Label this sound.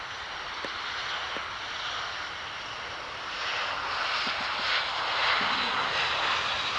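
jet engine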